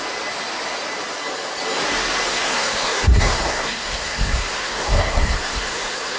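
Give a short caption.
Vorwerk Kobold vacuum cleaner with its EB370 electric brush head running: a steady rushing noise with a thin high tone, broken by clusters of brief low bumps.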